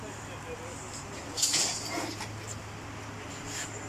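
Steady low machine hum from the animal-ambulance truck and its tail-lift equipment, with a short hissing burst about one and a half seconds in and a shorter one near the end.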